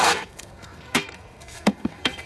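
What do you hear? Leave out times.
A long metal ladle scraping and knocking against a large metal cooking pot as cooked biryani rice is scooped and turned. It makes a few short scrapes and several sharp clinks.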